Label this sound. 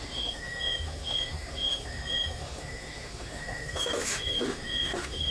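cricket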